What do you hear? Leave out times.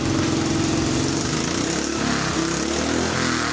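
Lawnmower engine of a home-built motorcycle running and being revved with the throttle.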